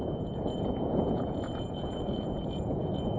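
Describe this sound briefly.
Old hardtail cross-country mountain bike rolling fast down a rough dirt track: skinny tyres crunching over gravel and the bike clattering and rattling over bumps in a continuous rumble.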